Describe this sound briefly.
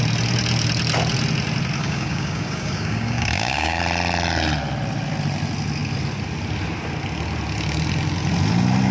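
Suzuki Jimny 4x4 engines running in low gear while crawling through brush, with revs rising and falling.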